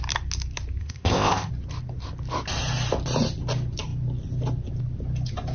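A person quietly chewing a mouthful of instant stir-fried cup noodles, with a run of small, crunchy clicks.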